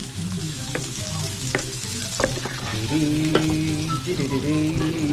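Dong-geurang-ttaeng, Korean pork, vegetable and egg patties, sizzling in oil on a griddle. A metal spatula clicks and scrapes against the griddle a few times as they are turned.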